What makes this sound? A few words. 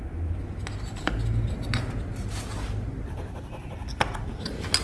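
wooden stick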